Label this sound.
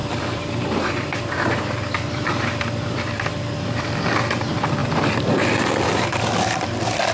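skateboard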